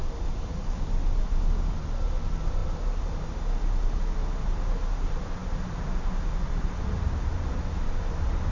Dorridge, West Midlands, UK - Garden 8
3 minute recording of my back garden recorded on a Yamaha Pocketrak